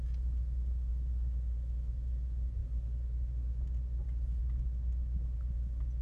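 Car driving downhill on a dirt road, heard from inside the cabin as a steady low rumble of engine and tyres, with a few faint clicks.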